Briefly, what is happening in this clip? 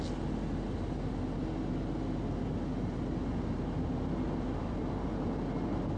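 Steady low background rumble with a constant low hum, even throughout.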